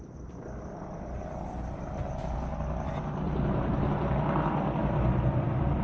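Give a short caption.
Helicopter passing low overhead.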